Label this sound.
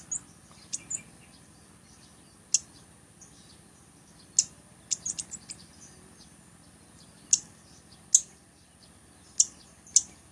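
flowerpecker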